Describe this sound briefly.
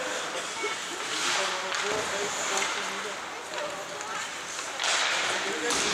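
Ice hockey rink sound: spectators' voices talking throughout.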